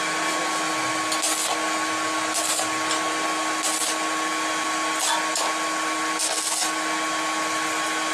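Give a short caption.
Cut sheet-steel plates being shifted and fitted by hand on a steel workbench: short scrapes and clanks of metal on metal, over a steady hum.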